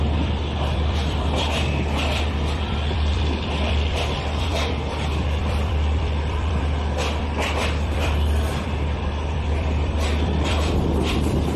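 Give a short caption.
Train noise in the gap between two passenger trains: a loud steady low drone.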